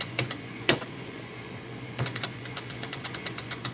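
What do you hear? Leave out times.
Keys clicking on a Tandy Color Computer keyboard as the arrow keys step through a file menu.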